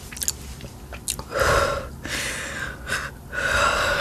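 Close-miked mouth sounds of eating: wet clicks near the start, then two breathy swells, one about one and a half seconds in and one near the end.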